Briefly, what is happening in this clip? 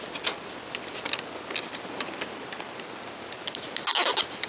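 Clear plastic packaging of an iPod nano being handled.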